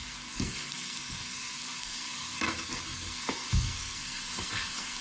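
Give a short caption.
Kitchen knife slicing raw chicken livers on a wooden cutting board: about seven short knocks at uneven intervals as the blade meets the board. Beneath them, a steady hiss of onion frying in oil.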